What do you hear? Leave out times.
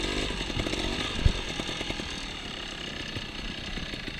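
Trials motorcycle engine running at low speed, revving up and dropping back again and again as it is blipped through an observed-trials section, with a few sharp knocks along the way.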